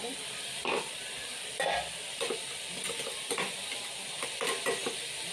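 A steel spoon stirring chopped green beans and carrots in a metal pan, clinking and scraping against the pan at irregular intervals, about one or two strokes a second, over the steady sizzle of the vegetables cooking.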